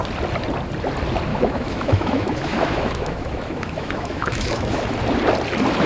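Kimchi-and-clam broth simmering in a clay donabe pot, a steady crackling bubble.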